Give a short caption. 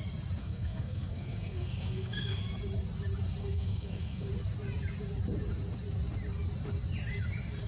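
Steady high-pitched drone of insects, unbroken throughout, over a low rumble, with scattered short chirps.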